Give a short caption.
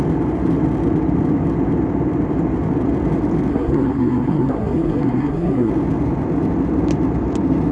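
Steady cabin noise of a jet airliner in flight: the even drone of the engines and the air rushing past the fuselage.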